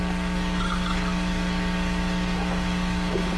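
Steady electrical hum with several faint steady overtones, and a faint brief sound about three seconds in.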